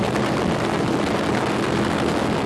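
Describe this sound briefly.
Can-Am Spyder three-wheeled motorcycle running at road speed, its engine note shifting in pitch now and then with the throttle, under heavy wind noise on the microphone.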